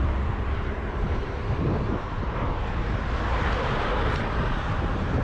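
Wind and road noise on the microphone of a camera mounted on a moving bicycle, with motor traffic passing close by, including a van about halfway through.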